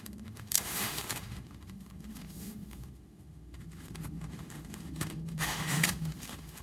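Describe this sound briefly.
9 mm plastic strapping band being woven by hand: the stiff strips crinkle, scrape and click as they are pulled and slid through the woven squares.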